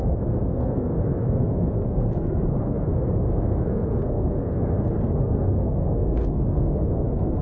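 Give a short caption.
Steady wind rumble on the microphone of a camera mounted on the bow of a small motorboat running across choppy water, with faint scattered ticks above it.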